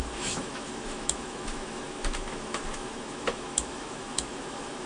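A few faint, irregular clicks and taps over quiet room tone.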